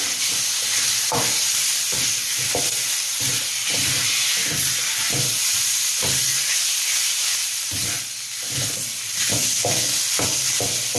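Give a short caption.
Red curry paste, onion and chicken pieces sizzling in a stainless steel wok while a wooden spatula stirs and scrapes them around the pan, with frequent short scrapes and knocks.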